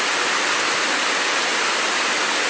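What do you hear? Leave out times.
Rushing water of a waterfall.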